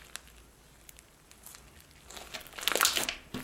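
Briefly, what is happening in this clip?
Hands kneading, stretching and folding white slime mixed with foam beads and other bits, giving faint, rapid sticky clicks and pops.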